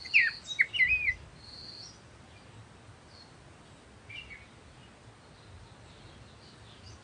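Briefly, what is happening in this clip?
Birds singing in a garden.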